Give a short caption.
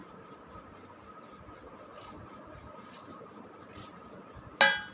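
Bitter gourd being scraped and peeled by hand in small rasping strokes.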